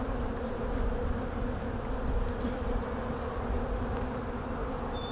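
Honey bees from an opened nuc buzzing steadily, a constant low hum as a frame covered in bees is lifted out.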